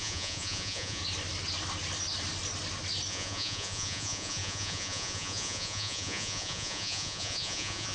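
Small birds chirping in short, scattered high notes over a steady low electrical hum.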